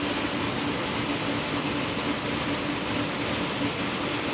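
Steady rush of cooling fans and air conditioning, with a steady low hum under it.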